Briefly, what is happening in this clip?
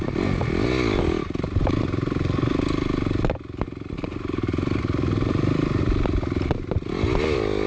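Off-road motorcycle engine riding a trail, its pitch rising and falling again and again with the throttle and gear changes, with occasional knocks and rattles from the bike over rough ground.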